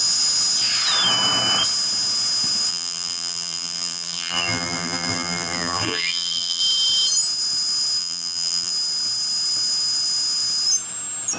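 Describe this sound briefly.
Receiver audio from an RTL-SDR tuned across the 9 MHz IF of a ham transceiver: heterodyne whistles over hiss, one held high, others jumping up and down in pitch in steps as the tuning moves.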